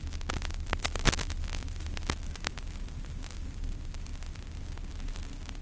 Vinyl Dust 50
vinyl crackle yo
Vinyl, crackle, dust, hiss, noise, static, turntable